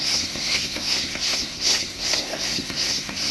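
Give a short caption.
Hand balloon pump worked in quick, regular strokes, each stroke a rasping hiss of air pushed into a balloon.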